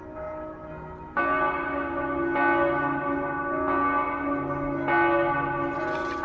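Church bells ringing, a stack of long sustained tones; a louder peal comes in about a second in, with fresh strikes about every second. A broad hiss joins near the end.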